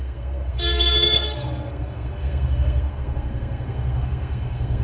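A short horn toot about a second in, over a steady low rumble.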